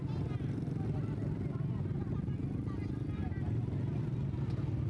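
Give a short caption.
Motorcycle engines running steadily as riders pass, with people's voices talking over them.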